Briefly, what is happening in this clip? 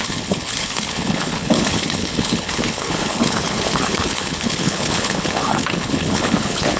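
Slices of Spam sizzling on a grill grate over a wood campfire, a steady hiss with a handful of sharp crackles and pops from the fire.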